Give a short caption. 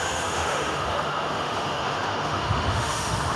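Heavy truck hauling a wind turbine blade on an extended trailer rolls slowly past, with a steady rumble of engine and rolling tyres.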